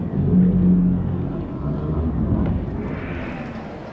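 Ballpark sound played back in slow motion: voices and crowd noise slowed into a deep, drawn-out rumble, turning brighter near the end.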